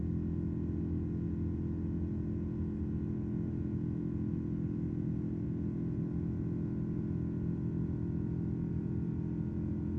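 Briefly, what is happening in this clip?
Pratt & Whitney PW4077 turbofans of a Boeing 777-200 at climb thrust, heard inside the cabin. They make a steady drone built from many held tones: the buzzsaw of the fan.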